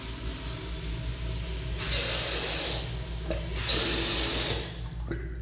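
Water running from a bathroom sink's two-handle faucet in two short bursts of about a second each, over a steady background hiss.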